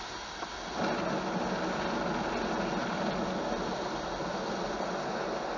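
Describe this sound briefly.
Automatic car wash running: a steady rush of water spray and spinning brushes.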